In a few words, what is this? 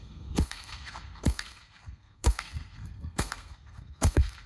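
rifle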